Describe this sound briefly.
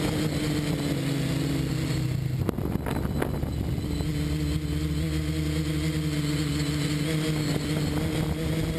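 Quadcopter's electric motors and propellers buzzing steadily, heard from the camera on board, close to the motors.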